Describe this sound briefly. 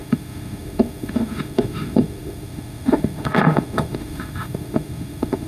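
Plastic toy horse figures tapped along a wooden floor like hooves.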